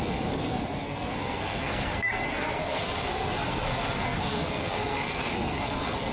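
Steady wind rumble on the microphone, with a short, sharp, high-pitched beep about one and a half seconds in.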